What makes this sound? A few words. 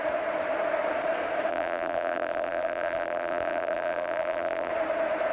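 crowd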